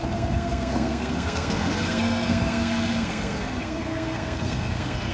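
Dump truck's engine running under load as its hydraulic tipper bed raises to dump a load of soil; the engine pitch rises about half a second in and falls back shortly after the middle.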